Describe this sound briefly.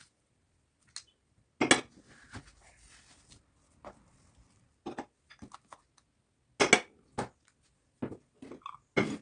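Metal ice cream scoop scraping through frozen ice cream in a plastic tub and knocking against a glass bowl: a series of sharp clinks and knocks.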